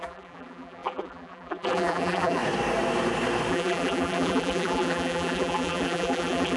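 Countertop blender switched on about one and a half seconds in, its motor running steadily as it purées avocado, roasted tomatillo and jalapeño into a sauce. A few light clicks come just before it starts.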